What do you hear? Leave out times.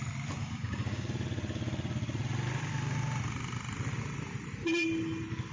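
Motorcycle engine running steadily while riding on the road.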